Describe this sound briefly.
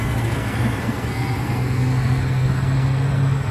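Rear cars of a freight train rolling away over the rails.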